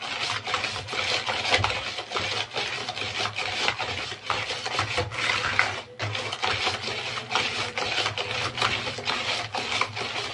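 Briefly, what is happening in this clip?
Hand-held wire balloon whisk beating thin cake batter in a plastic bowl: rapid, continuous scraping and swishing strokes against the bowl, with a few momentary breaks.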